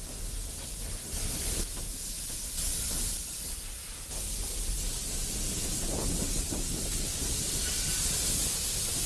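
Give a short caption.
A Norfolk Southern freight train's air brakes in an emergency application: a loud, steady hiss of air venting from the brake line, which the railfan puts down to a broken air hose between cars.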